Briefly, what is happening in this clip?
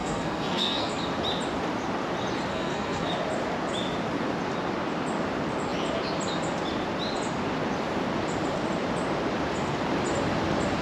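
Outdoor animal ambience.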